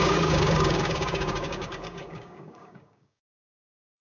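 Tractor engine running steadily, fading out and gone about three seconds in.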